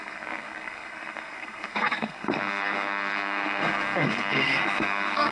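Thomson portable radio used as a ghost box, sweeping through the AM band: about two seconds of steady static and hum, then louder choppy snatches of broadcast sound as it passes over stations.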